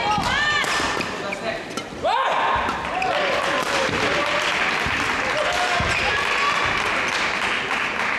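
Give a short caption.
Badminton being played in a large sports hall: sharp racket strokes on the shuttlecock and shoes squeaking on the court floor, mixed with voices in the hall.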